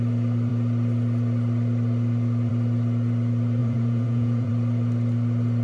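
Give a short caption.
A steady low electrical hum that does not change.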